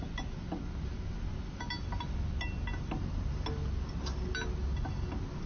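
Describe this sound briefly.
Scattered light metallic clinks and taps of a spanner against the fittings of a mini excavator's hydraulic main pump, over a low steady rumble.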